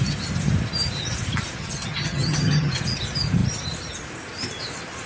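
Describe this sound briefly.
Small birds chirping repeatedly in the background, high and short.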